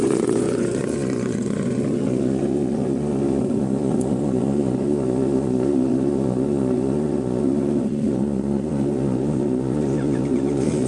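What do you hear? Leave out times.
Sport-bike inline-four engines idling while they warm up, a steady high idle.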